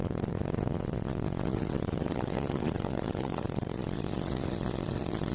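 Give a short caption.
Four Alpine Type-R 12-inch subwoofers in a ported enclosure playing low bass test tones, heard as a loud, steady buzz.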